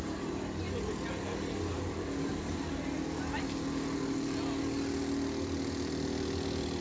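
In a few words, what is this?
generator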